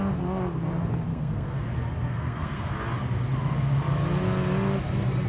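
Porsche 968's four-cylinder engine under hard driving, its note rising and falling as the car accelerates and lifts off between slalom gates.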